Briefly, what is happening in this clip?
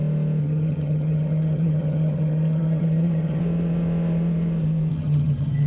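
Porsche 914's 2270 cc air-cooled flat-four race engine under load, heard from inside the cabin.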